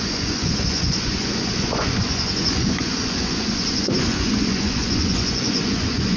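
Insects chirping in short, repeating pulsed trills over a steady high hiss, while a goat crops and chews grass; a few sharp snaps of grass being torn stand out, the loudest about three and a half seconds in.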